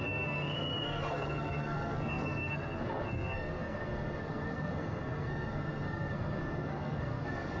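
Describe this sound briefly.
Fully automatic metro train stopped at a platform.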